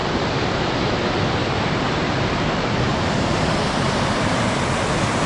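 Steady rushing of stream water, a dense even hiss that cuts off suddenly near the end.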